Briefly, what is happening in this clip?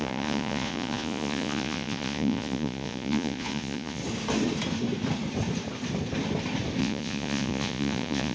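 Passenger train running at speed, heard from an open coach doorway: a steady rumble with wheels clattering over the rail joints. Another train's coaches pass close by on the next track.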